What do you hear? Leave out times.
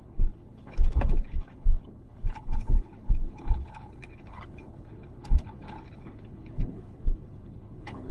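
Suzuki Jimny JB64 driving over a rough gravel road, heard from inside the cabin: heavy low thumps from bumps and an irregular clatter of clicks and knocks from gravel and the body.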